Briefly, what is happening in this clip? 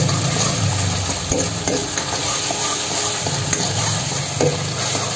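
Steel ladle stirring and scraping onions, capsicum and sauces in a hot iron wok over a gas burner, over a steady sizzle of frying.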